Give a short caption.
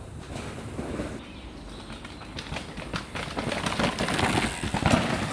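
A downhill mountain bike riding a rough dirt forest trail: tyres scrubbing through soil, and the frame, chain and suspension rattling with many clicks and knocks. The sound swells loudly several times as the bike passes close by.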